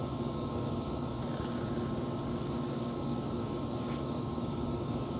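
Outdoor central air-conditioning condenser unit running with a steady hum.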